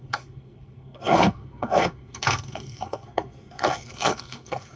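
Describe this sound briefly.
Cardboard trading-card boxes and cards handled and set down on a wooden table: a run of sharp knocks and clicks with stretches of rustling and scraping.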